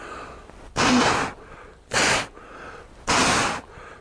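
A man breathing out hard three times, about a second apart, with each rep of a dumbbell incline press.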